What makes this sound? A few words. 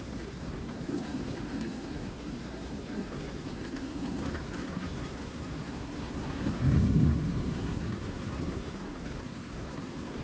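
thunderstorm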